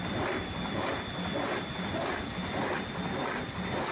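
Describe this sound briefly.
GUR-iS PSR-900 polyethylene bag-making machine running in production.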